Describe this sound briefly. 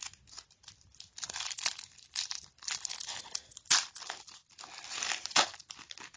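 Foil wrapper of a baseball card pack being torn open and crinkled by hand, in irregular crackling bursts.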